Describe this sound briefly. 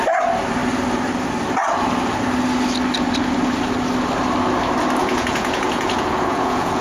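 Dogs playing.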